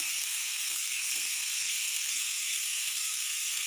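Onion and ginger-garlic masala with green chillies sizzling steadily in mustard oil in a kadai, with a wooden spatula scraping and knocking against the pan as it is stirred.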